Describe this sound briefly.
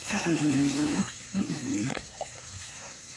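Stream water trickling while a woven fish trap is handled, with scattered knocks and clicks.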